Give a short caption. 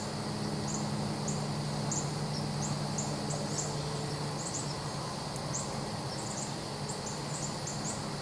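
Evening field ambience: insects chirring steadily, with many short high chirps scattered through it. A low steady hum runs underneath for most of the time.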